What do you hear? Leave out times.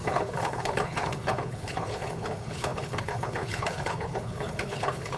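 Chicken pieces sizzling in a black frying pan on a gas burner while a steel ladle stirs and scrapes them, clinking against the pan over and over, with a steady low rumble underneath.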